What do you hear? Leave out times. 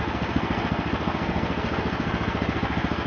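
Portable band sawmill's engine idling steadily without cutting.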